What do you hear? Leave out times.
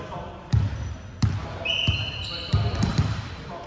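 Indoor volleyball play on a hardwood court: the ball being hit and thudding on the floor many times, short high sneaker squeaks, and players' voices calling out, all echoing in a large hall.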